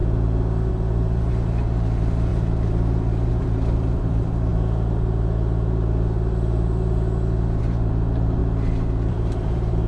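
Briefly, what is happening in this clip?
Kubota KX040 mini excavator's diesel engine running steadily while working a Brush Hound FX-26 Defender hydraulic brush mulcher, a constant low drone. A few faint ticks are scattered through it.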